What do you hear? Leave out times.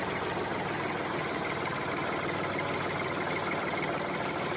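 Tractor engine sound running steadily at idle with a fast, even beat, as played for a miniature toy tractor.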